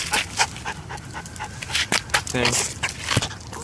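A dog panting in quick, even breaths close to the microphone, with a couple of sharp clicks partway through.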